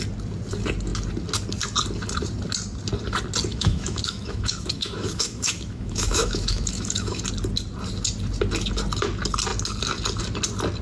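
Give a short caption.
Close-miked biting and chewing as a person gnaws meat off braised pork rib bones.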